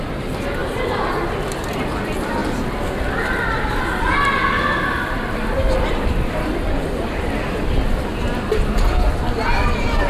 dortmund, in the city shopping zone
early afternoon - in the city shopping zone - steps on the stone pavement and voices of passing by people
soundmap nrw - social ambiences and topographic field recordings